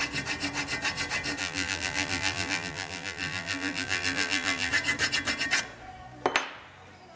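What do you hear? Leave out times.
Electric drill boring into a small aluminium block held in a vise, running in several bursts with short pauses.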